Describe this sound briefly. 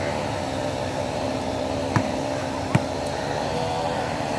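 A basketball bouncing on an outdoor hard court: single sharp bounces at uneven intervals, around twenty in all, over a steady background hum.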